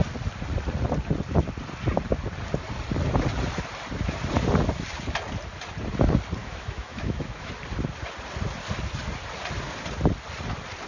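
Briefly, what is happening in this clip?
Wind buffeting the microphone over the rush and splash of water along the hulls of a Farrier 720 trimaran sailing at about six knots, rising and falling unevenly.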